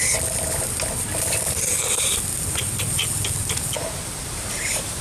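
Light scattered clicks and rustles as a whole chicken on a bamboo spit is lifted and turned over hot embers.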